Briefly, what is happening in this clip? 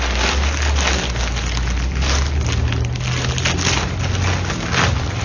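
Plastic poly mailer bag crinkling as it is handled and opened by hand, a continuous rustle with frequent sharp crackles.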